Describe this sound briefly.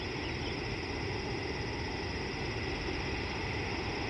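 Steady outdoor ambience.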